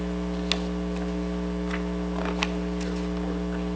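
Steady electrical mains hum in the sound system, with two faint clicks, one under a second in and one past the halfway mark.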